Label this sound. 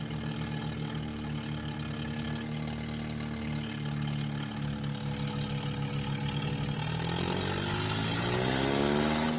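tractor engine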